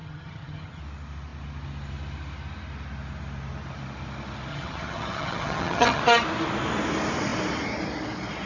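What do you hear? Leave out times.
A heavy truck's low engine hum.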